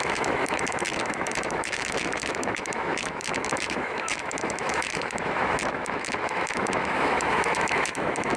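Steady rush of wind over a camera microphone on a bicycle ridden at race speed, with many irregular sharp clicks and rattles throughout.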